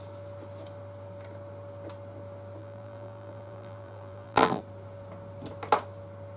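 Small clicks and taps of tiny DJI Mavic gimbal parts being handled and worked apart on a tabletop. A sharper knock comes about four and a half seconds in and a couple more clicks a second later, over a steady low hum.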